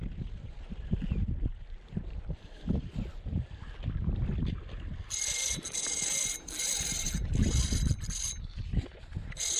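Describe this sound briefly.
A spinning reel whirring in repeated short bursts as its handle is cranked to work a lure back in. Under it, wind buffets the microphone and water laps.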